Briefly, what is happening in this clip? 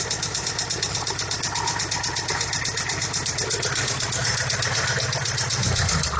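Volkswagen Passat B3's 2.0-litre 2E inline-four petrol engine idling steadily, with a fast, even ticking running through it, heard at the open bonnet with the oil filler cap off.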